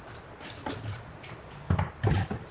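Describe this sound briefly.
Rubber mallet tapping a large ceramic tile slab to bed it into the adhesive, in quick irregular runs of taps.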